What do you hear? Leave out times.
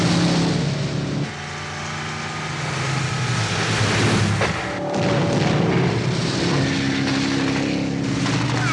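Speedboat engines running at speed in a film action soundtrack, broken by a few sharp bangs and booms.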